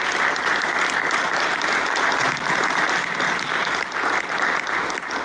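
Audience applauding steadily, with single sharp claps standing out from the mass of clapping.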